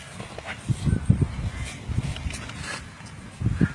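Quarter horse mare's hooves thudding on dry grass as she is led at a walk, dull irregular footfalls, loudest about a second in and again near the end.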